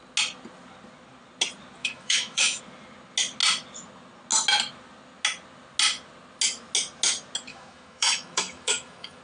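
A utensil clinking against a glass baking dish as a quinoa salad is stirred: short, sharp clinks at irregular intervals, about two a second.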